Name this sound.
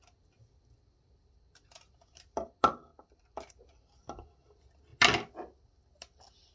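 electric toothbrush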